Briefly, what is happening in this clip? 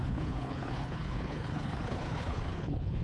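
Road traffic noise: vehicle engines running and passing, with a steady low hum.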